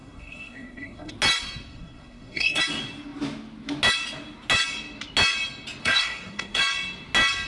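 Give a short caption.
Sledgehammer blows on a Tata truck leaf-spring leaf laid across a steel block, re-arching the spring.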